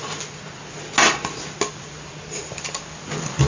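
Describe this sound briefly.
Handling noise of a plastic Samsung wireless charging pad: a few scattered clicks and taps as it is turned over and its underside is picked at.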